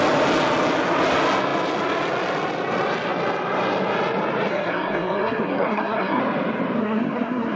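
Jet noise of a Handley Page Victor K.2's four Rolls-Royce Conway turbofans as it flies away after a low pass. The sound stays loud, but its high hiss fades steadily as the aircraft recedes, with a slow sweeping, phasing quality.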